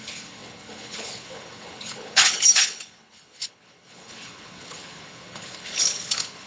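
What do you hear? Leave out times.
Metal tools and small metal parts clinking and clattering as a mechanic works on a motorcycle.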